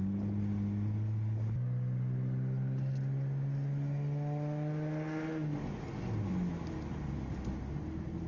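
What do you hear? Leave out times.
Honda Accord 3.0-litre V6 breathing through an OBX cat-back exhaust with the resonator and muffler deleted, heard from inside the cabin while driving.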